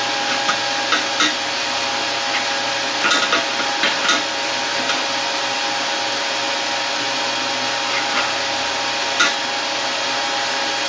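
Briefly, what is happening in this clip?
Steady whoosh and hum of a running fan, with scattered light clicks and knocks as metal parts are handled.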